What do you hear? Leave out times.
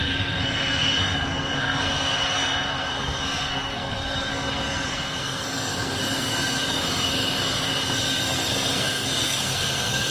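Honeywell TFE731 turbofans of an IAI Astra SPX (Gulfstream G100) business jet running on the ground: a steady, loud whine of several tones over engine rush.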